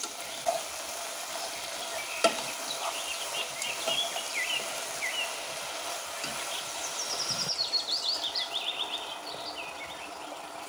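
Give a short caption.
Spatula stirring and scraping grated coconut cooking in condensed milk in a nonstick pan, with a soft sizzle and a few sharp knocks of the spatula against the pan. High chirping repeats in the background.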